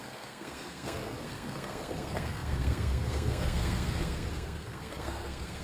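Sea swell washing and sloshing inside a sea cave around a kayak, with a deep surge that swells up about two and a half seconds in and eases off a couple of seconds later.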